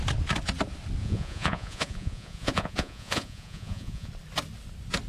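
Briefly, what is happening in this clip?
Rice sheaves slammed by hand against slatted wooden threshing boards: irregular sharp whacks from several threshers, sometimes two or three in quick succession.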